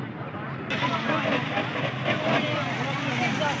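People talking in the background over a steady low hum, with no clear words, louder and fuller after a cut about a second in.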